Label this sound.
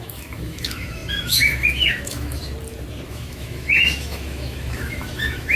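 bird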